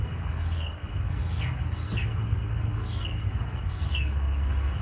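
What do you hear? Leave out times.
Birds chirping.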